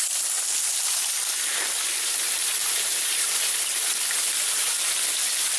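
Small waterfall running steadily: an even, loud rush of falling water.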